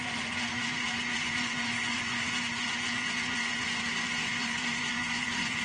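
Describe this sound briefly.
Electric blender motor running steadily while blending a banana milkshake in its jar.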